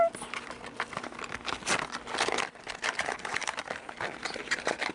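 Cardboard toy blind box being opened and handled: irregular crinkling, scraping and small clicks of the packaging.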